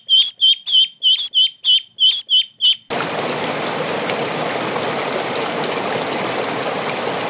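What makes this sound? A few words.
goose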